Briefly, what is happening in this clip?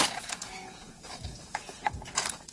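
Scattered light clicks and taps of hands on a plastic electric nail drill control box and its cords, as the handpiece cable's plug is pushed into its socket.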